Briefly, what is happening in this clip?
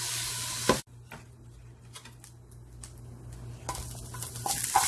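Oil sizzling in a frying pan as kofta fingers fry, a steady hiss.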